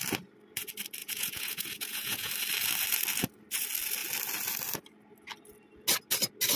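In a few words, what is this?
welding arc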